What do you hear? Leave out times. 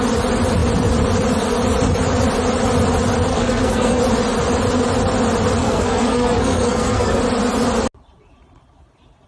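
Many honey bees buzzing at a hive entrance, a steady, loud hum of wingbeats.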